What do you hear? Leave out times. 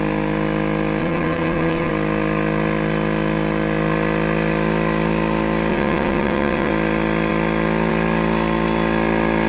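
A snow-tracked ATV's engine running at a steady speed while riding.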